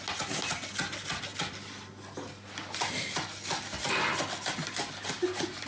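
Spatula scraping and clicking against a metal baking tray as a baked flatbread is worked loose from it: a run of irregular sharp clicks and scrapes, with a longer scrape about four seconds in.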